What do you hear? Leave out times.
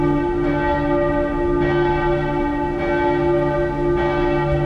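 The full peal of the Dresden Frauenkirche's church bells: several swinging bells ringing together in a steady stream of overlapping strikes, their tones hanging on between strokes.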